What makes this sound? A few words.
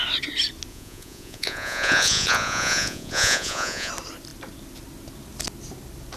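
laptop keyboard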